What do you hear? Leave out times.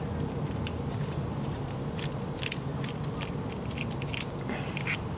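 Scattered small sharp clicks and taps of an Allen wrench and a metal bar-end slider being handled against the handlebar end, over a steady low hum.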